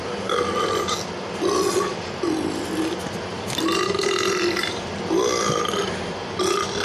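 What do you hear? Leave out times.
Repeated burping.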